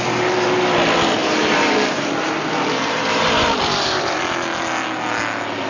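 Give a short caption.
Street stock race cars racing, several engines heard at once, their notes swelling and dropping in pitch as cars go past.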